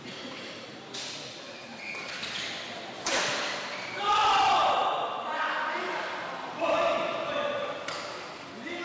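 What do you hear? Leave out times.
Badminton doubles rally in an echoing sports hall: irregular sharp racket strikes on the shuttlecock and thuds of shoes on the court, mixed with players' shouts and voices.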